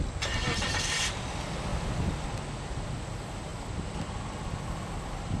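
The ferry's engine running steadily with wind on the microphone. A loud hiss lasting under a second comes near the start.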